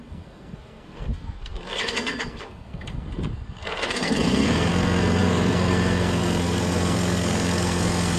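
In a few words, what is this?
lawnmower engine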